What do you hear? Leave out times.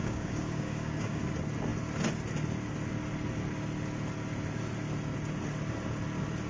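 Motorcycle engine running steadily at cruising speed, with heavy wind and road rush.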